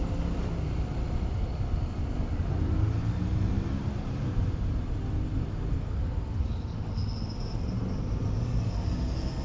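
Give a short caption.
Motorcycle engine running under way with a steady low rumble of wind on the microphone.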